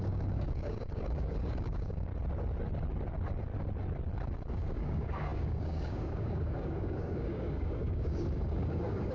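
Inside a city bus: steady engine and road rumble with a constant low hum.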